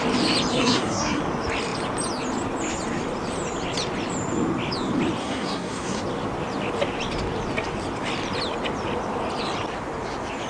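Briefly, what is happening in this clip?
A flock of small birds perched on a yacht's mast and rigging, chirping and twittering: many short, high, overlapping calls over a steady background hiss.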